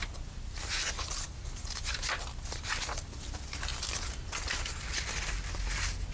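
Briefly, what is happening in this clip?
Sheets of craft paper being leafed through and handled: a string of short, irregular rustles and crinkles.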